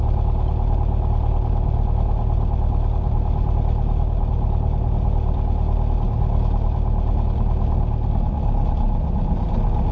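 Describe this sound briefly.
Cessna 172's piston engine and propeller running at low taxi power, heard from inside the cockpit.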